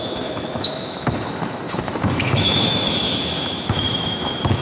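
Basketball bouncing on a gym court: irregular sharp bounces as players move the ball, with high squeaks of sneakers on the floor.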